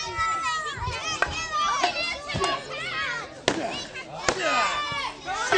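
Children in the crowd shouting and cheering with high-pitched excited voices, with two sharp knocks a little under a second apart about three and a half seconds in.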